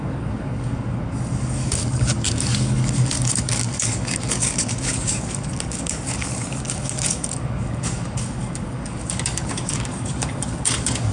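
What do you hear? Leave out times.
Light clicking and clatter of grey injection-moulded plastic model-kit sprues being handled.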